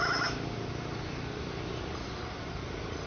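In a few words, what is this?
rooster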